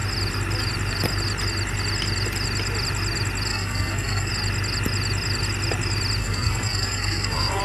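Steady low hum of a heavy machine's engine running at a night rerailing site, with a rapid high chirping repeating about four to five times a second, typical of night insects. Near the end, a short voice call rises and then holds.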